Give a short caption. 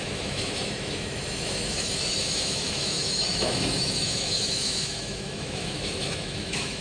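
Steady running of liquid packing-line machinery.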